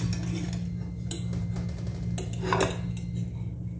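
A metal fork scraping and clinking against a stone-coated non-stick frying pan as it works under the edge of a pancake. There are a few short strokes, the loudest about two and a half seconds in, over a steady low hum.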